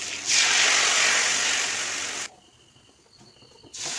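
Sizzling hiss as batter is ladled onto a hot oiled pan, cutting off abruptly about two and a half seconds in. After a short quiet gap, another sizzle starts near the end as liquid is poured into a hot wok of fried spices.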